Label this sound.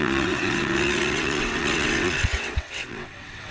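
motorcycle engine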